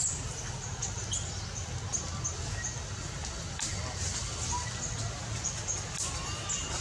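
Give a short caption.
Outdoor ambience.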